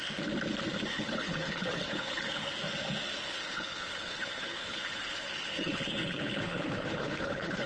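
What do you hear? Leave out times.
Scuba regulator breathing heard underwater.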